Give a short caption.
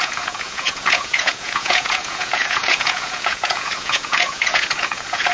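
Battery-powered Cat's Meow cat toy running: its hidden wand sweeps under the nylon cover, rustling and scratching the fabric in a steady run of irregular scratchy ticks.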